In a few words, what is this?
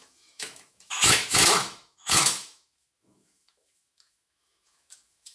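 impact wrench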